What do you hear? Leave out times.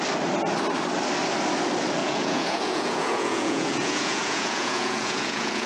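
A field of street stock race cars lapping a dirt oval, their engines running hard the whole time, with pitch rising and falling as cars pass.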